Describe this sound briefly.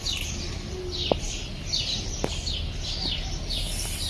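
Small birds chirping busily and continuously, many short high chirps overlapping, with a few isolated sharp clicks.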